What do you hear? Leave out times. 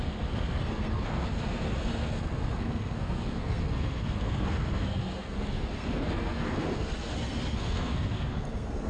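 Yamaha WaveRunner personal watercraft running at speed on open sea: heavy wind buffeting on the microphone and rushing spray, with a steady low engine drone underneath.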